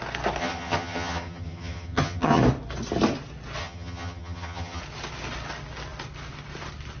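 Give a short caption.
Paper packaging rustling and crinkling as a bag strap is unwrapped from its box.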